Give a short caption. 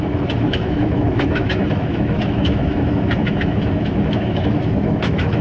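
Small 1909 0-6-0 well-tank steam locomotive running along 760 mm narrow-gauge track, heard at the front of the engine: a steady running noise with frequent sharp clicks of the wheels over the rail joints.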